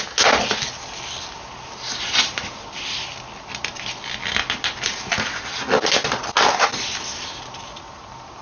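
Packaging and printed contents of a boxed DVD set being handled: crinkling and rustling, with sharper swishes just after the start and twice around six seconds in.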